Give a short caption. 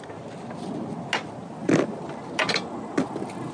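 Irregular knocks, clunks and scrapes of a plastic storage tote and gear being unloaded from a roof rack, with some rustling.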